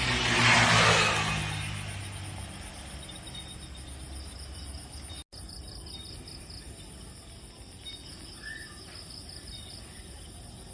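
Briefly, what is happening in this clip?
Crickets and other night insects chirping steadily.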